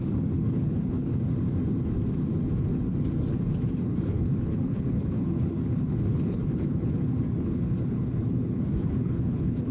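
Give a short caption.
Cabin noise inside a Boeing 767-300 rolling out on the runway just after landing.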